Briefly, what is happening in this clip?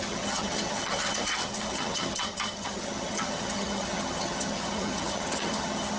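Kitchen utensils clicking and knocking lightly and irregularly against a metal baking tray as ribs are brushed and turned, over a steady low hum.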